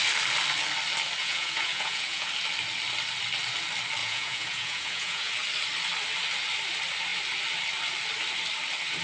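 Water-soaked matchstick potatoes frying in hot oil in a kadai: a loud sizzle the instant they go in, easing slightly into a steady crackling sizzle.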